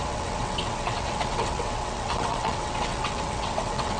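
Typing on a computer keyboard: irregular, light key clicks as a username and password are entered, over a steady low hum.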